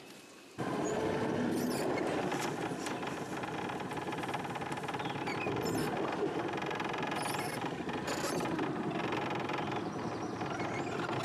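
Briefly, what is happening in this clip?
Water splashing as a fish is dipped up in a landing net beside the boat.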